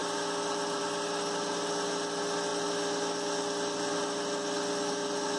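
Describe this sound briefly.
Centrifugal tramp oil separator running at about 10,000 RPM together with its suction motor: a steady machine hum holding several fixed tones.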